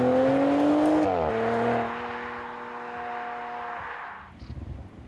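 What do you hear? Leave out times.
Audi RS 4 Avant Competition Plus's 2.9-litre twin-turbo V6 pulling hard through the gears with the RS sports exhaust plus. The pitch climbs and falls back sharply at each upshift, several times, with sharp cracks on the shifts.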